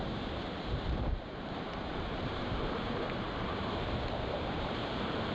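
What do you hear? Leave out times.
Severe thunderstorm wind and wind-driven rain blowing steadily.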